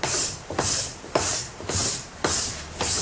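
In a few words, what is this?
card scraper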